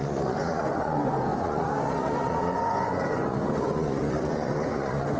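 150cc dirt bike engines running hard as several bikes ride through the course. The revs rise and fall, with one engine climbing in pitch for about a second and dropping back about halfway through.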